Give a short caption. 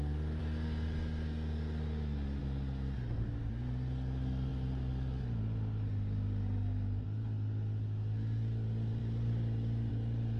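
Quad bike (ATV) engine running on a trail under changing throttle, its revs rising and falling several times.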